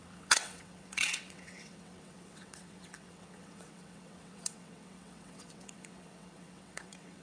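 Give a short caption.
Plastic Play-Doh tub clicking and popping as it is handled and its lid pulled off.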